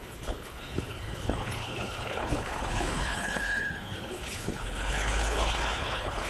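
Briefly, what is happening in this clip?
Street traffic passing close: car and motorcycle engines and tyres.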